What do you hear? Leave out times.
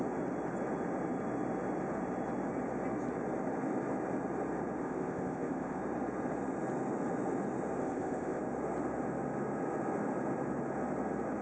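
Steady cabin drone of an ATR 72's twin turboprop engines and propellers, heard from inside the passenger cabin: a dense rushing noise with a few steady humming tones in it, during the descent on approach.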